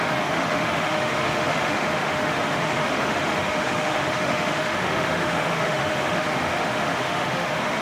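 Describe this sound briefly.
Parked fire trucks' engines running, a steady mechanical drone with a faint constant hum through it.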